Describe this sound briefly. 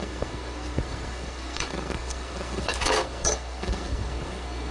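Steel hand tools clinking and clattering as they are handled and set down on a steel machine vise and bench.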